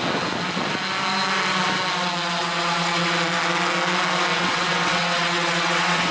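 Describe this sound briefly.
AirSight 8 multirotor drone's electric motors and propellers humming in flight, a steady buzz whose pitch keeps wavering up and down as the motor speeds change.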